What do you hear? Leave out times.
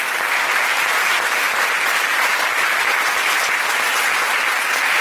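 A symphony orchestra's final chord dies away.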